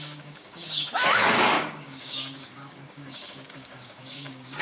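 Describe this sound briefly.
Australian Cattle Dog puppies play-wrestling.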